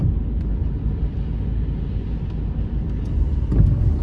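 Car heard from inside its cabin: a steady low rumble of engine and road noise.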